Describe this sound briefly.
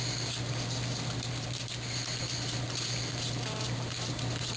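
A stack of trading cards being flipped through by hand, one card after another. It makes a quick, irregular run of soft flicks and slides of card stock against card stock, over a steady low hum.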